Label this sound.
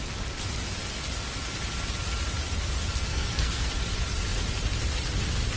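rain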